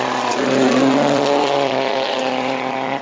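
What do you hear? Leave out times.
Rally car engine running hard under load on a gravel stage as the car approaches, its note rising and shifting in pitch.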